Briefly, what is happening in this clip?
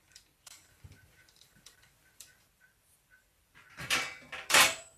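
The vented sheet-metal bottom cover of a VCR being fitted onto its chassis: light clicks and scrapes.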